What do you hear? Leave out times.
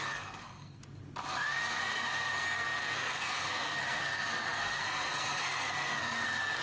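Electric hand mixer running, its beaters creaming butter, sugar and oil in a plastic bowl.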